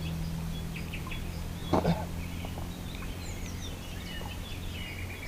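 Small songbirds chirping and twittering in short, scattered calls, over a faint steady low hum, with one brief louder sound about one and a half seconds in.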